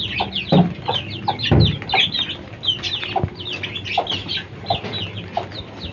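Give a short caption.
Chicken chicks peeping over and over in short, high, falling calls, with chicken clucking. A few knocks come through.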